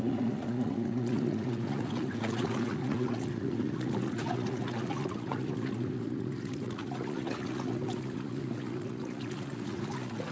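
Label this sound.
boat engine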